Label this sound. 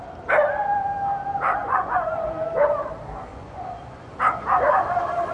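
dog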